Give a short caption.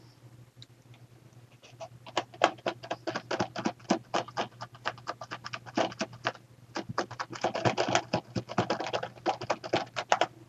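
Paint being dabbed through a stencil onto a paper page with a crumpled dabber.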